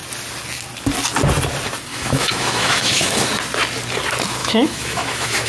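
Large plastic supply jugs being handled in a cardboard box: a heavy dull thud about a second in, a lighter knock a second later, then rustling and clicking of plastic and packing material.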